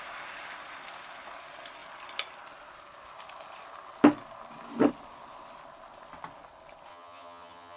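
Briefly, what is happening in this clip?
Egg frying in hot oil in a pan on high heat.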